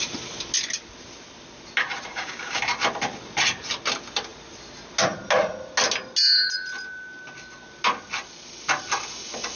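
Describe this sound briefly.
Irregular metallic knocking, clinking and scraping as steel retaining clips are worked off a truck's parking brake cables and the cables are pulled free along the frame rail. A couple of the knocks leave a short metallic ring.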